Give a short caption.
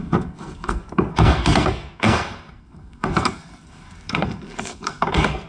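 Plastic door trim panel being levered off its retaining pins with a clip-removal tool and pliers: a run of irregular sharp clicks, taps and knocks of plastic and tool on the panel.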